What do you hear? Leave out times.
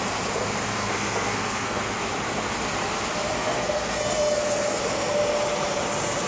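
Steady wash of traffic noise from a busy multi-lane expressway.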